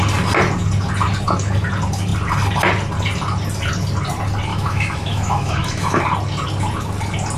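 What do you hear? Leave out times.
Chef's knife cutting through a potato and a banana onto a plastic cutting board.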